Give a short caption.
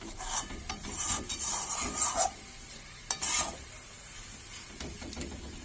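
A spatula stirring and scraping masala-coated chicken pieces around a pan while the masala sizzles.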